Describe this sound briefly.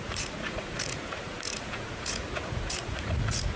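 Ratchet socket wrench on an extension turning a bolt in a brush cutter's engine housing.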